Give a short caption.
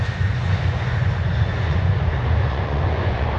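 McDonnell Douglas MD-11F trijet freighter taking off at full power.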